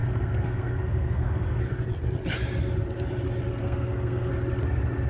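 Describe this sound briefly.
A steady low rumble.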